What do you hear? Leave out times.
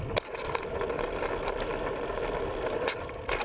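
Diamondback hardtail 29er mountain bike rolling downhill on a dirt trail: a steady rumble of tyres and wind, broken by frequent knocks and rattles as the bike hits bumps, a few of them sharper.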